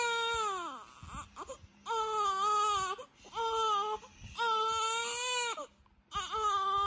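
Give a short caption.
Young infant crying: four long wails with short breaths between them, the first falling in pitch as it ends.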